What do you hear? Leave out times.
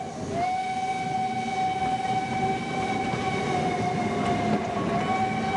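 Steam locomotive setting off.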